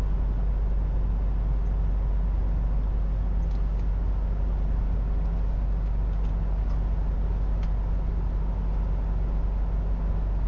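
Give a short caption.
A MAN TGX semi truck driving at steady speed: its diesel engine runs evenly under a constant low road rumble.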